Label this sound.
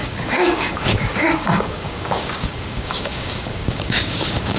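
baby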